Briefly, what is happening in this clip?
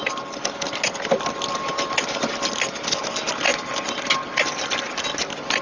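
A spade digging and scraping in soil, heard as faint, irregular clicks and scrapes.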